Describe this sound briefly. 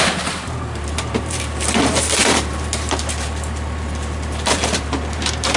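An excavator bucket crushing and tearing apart a fibreglass Sea Ray boat hull.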